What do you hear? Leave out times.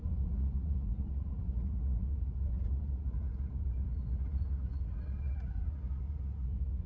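A 1955 Chevrolet being driven, heard from inside its cabin: steady, deep engine and road noise.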